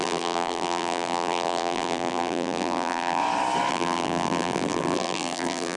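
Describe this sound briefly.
A pack of winged sprint cars racing on a dirt oval, their V8 engines running hard together, the engine notes continually rising and falling as the cars pass and accelerate.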